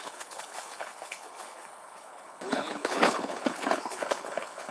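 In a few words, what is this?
footsteps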